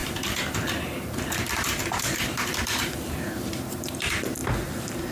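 Computer keyboard typing: a run of faint, irregular key clicks, with a few louder clicks about four seconds in.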